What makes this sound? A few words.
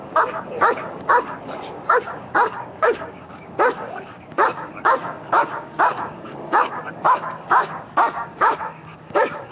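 dog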